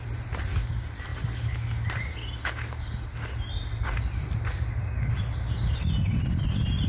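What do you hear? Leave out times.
Small birds chirping and singing among the trees, over a steady low rumble, with footsteps on twigs and leaf litter of the woodland floor.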